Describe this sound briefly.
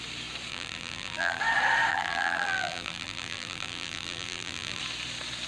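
Oil sizzling steadily in a frying pan.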